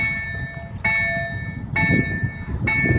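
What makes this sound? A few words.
crossing bell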